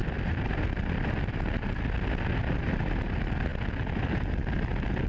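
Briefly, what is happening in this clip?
Can-Am Commander 1000 side-by-side driving at speed, heard from the cab: a steady engine drone mixed with wind and tyre noise.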